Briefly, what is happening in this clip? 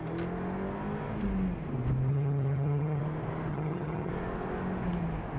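Muffler-deleted exhaust and turbocharged engine of an Audi B7 under hard acceleration, heard from inside the cabin.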